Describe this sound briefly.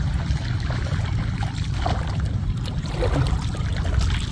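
Water splashing and trickling over a steady low rumble, with a few small knocks.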